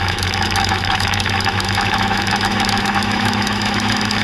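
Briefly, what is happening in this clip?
Small scooter engine running while riding along, under a broad rush of road and wind noise.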